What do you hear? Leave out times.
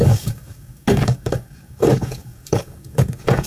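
Kitchen knife chopping onion on a wooden cutting board: a run of irregular sharp knocks, some much louder than others. It starts after a few light clicks and comes over a low steady hum.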